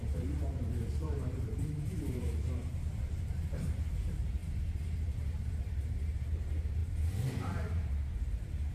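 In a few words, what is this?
car engine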